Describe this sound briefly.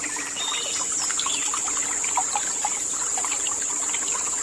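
Forest ambience: a steady high-pitched insect drone over a dense, fine crackle.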